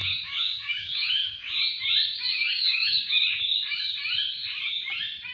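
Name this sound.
bird calls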